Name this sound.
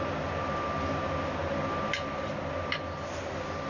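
pan and plate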